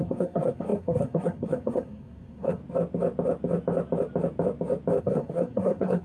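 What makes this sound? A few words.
pencil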